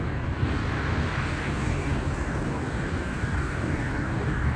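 Wind buffeting the microphone in a low rumble, with a steady hiss of car tyres on a slushy, snow-covered road that rises about half a second in.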